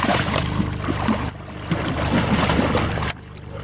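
A hooked blue catfish thrashing and splashing at the surface beside a boat hull as it is hauled in, in two spells of splashing, the second ending about three seconds in.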